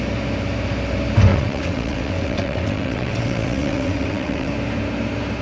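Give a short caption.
Kobelco long-arm excavator's diesel engine running steadily, heard from inside the cab, with a higher hydraulic whine that comes and goes as the arm and bucket shift.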